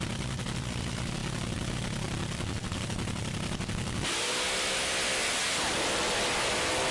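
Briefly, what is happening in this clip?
Supercharged, nitro-burning V8 of a front-engine AA/Fuel dragster heard from its onboard camera, very loud throughout.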